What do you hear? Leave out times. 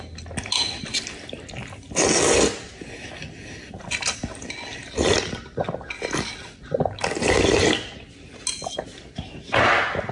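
Someone eating noodle soup: several long slurps of noodles and broth, with chopsticks and a spoon clinking lightly against the bowl in between.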